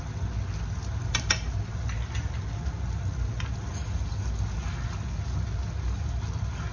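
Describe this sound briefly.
A pot of water boiling on a lit gas stove makes a steady low rumble.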